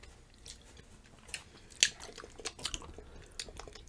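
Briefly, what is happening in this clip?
Close-miked chewing and crunching of chocolate-covered potato chips: an irregular run of crisp crackling bites and chews, with a few sharper crunches standing out.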